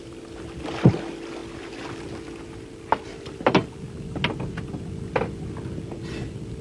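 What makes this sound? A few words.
boat engine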